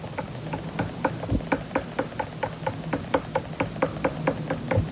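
A stir stick clinking against the inside of a small glass jar while stirring powdered food colouring into water-based clear gloss finish, a quick even run of about four to five light clinks a second, starting just under half a second in.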